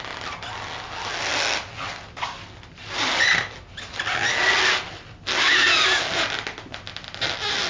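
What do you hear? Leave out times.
Packing foam squeaking and scraping against a tower speaker's cabinet as the speaker is rocked and walked out of its bottom foam.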